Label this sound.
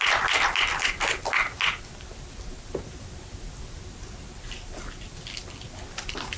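applause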